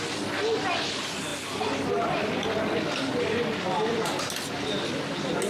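A metal spoon scraping and clinking against a steel serving plate as biryani is served out, a few light clinks coming mostly near the end. Voices murmur in the background.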